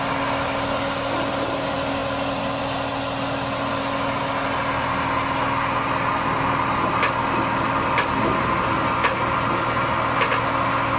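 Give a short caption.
A heavy truck engine running steadily.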